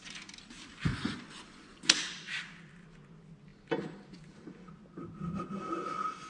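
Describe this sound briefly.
Hand plane shaving a split-bamboo strip in a metal planing form: faint scraping strokes broken by a few sharp knocks. These are the last light passes, with the plane taking almost nothing off as the strip comes flush with the form.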